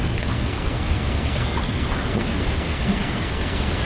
Taylor Creek Park, Toronto, ON, Canada - WLD 2020 Sounds from the creek
Recorded in the middle of Taylor-Massey Creek. Sounds of birds (mainly red-winged blackbirds), dogs, the creek, occasional passers-by on the recreational trail, susurration of leaves.